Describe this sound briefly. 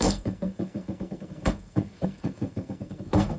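Blades of a spinning Hunter Low Profile Plus ceiling fan striking a party balloon: sharp thumps at irregular intervals.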